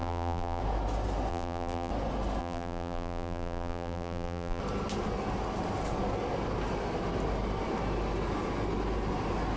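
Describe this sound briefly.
Steady low rumble and hum inside a KTM ETS electric express train carriage.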